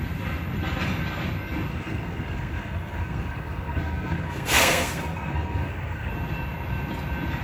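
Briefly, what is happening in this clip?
Freight train of tank cars and flatcars rolling past through a grade crossing: a steady rumble of wheels on the rails.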